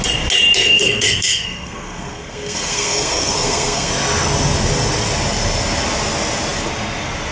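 A handful of quick metallic taps with a ringing tone, five in about a second, followed by a steady hiss.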